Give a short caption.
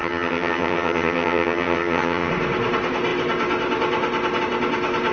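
Clausing Metosa 24" x 120" engine lathe running under power, its spindle drive and headstock gearing giving a steady mechanical whine with several constant tones.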